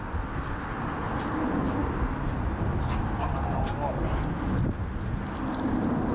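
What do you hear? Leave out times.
Wind buffeting the microphone of a camera on a moving bicycle, a steady gusty rumble, with road and passing-car noise underneath. Indistinct voices come through at times.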